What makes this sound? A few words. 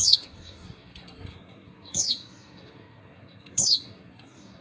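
white-eye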